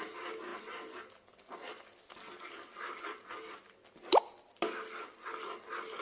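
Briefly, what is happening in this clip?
Spatula stirring and scraping a thick mix of mashed potato, flour and sauce in a pan, a run of uneven rubbing strokes.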